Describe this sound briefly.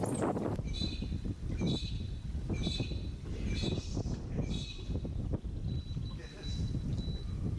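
Wind buffeting an action camera's microphone on a small boat.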